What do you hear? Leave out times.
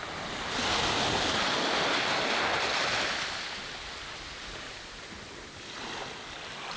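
Small waves washing up a sandy beach, swelling and falling back.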